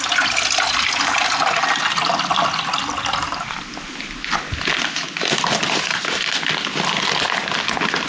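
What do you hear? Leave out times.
Small wood fire crackling.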